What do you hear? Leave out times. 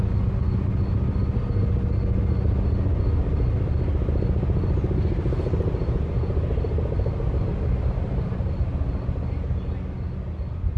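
Steady low engine rumble with several humming tones that shift in pitch.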